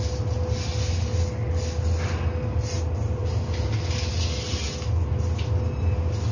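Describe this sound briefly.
Self-adhesive velcro strip being pressed and rubbed by hand onto a window frame as its backing paper peels away: irregular papery rasps and hissing over a steady low hum.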